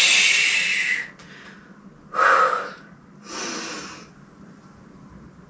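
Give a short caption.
A woman breathing hard under exertion while squatting with dumbbells.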